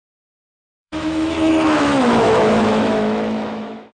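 A car engine sound, starting suddenly about a second in, over a hiss of noise. Its pitch drops once and then holds steady before it fades and cuts off.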